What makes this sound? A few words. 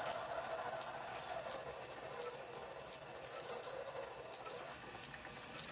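drill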